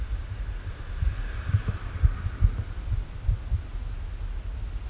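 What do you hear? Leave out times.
Wind buffeting a GoPro's microphone: a low rumble with irregular thumps.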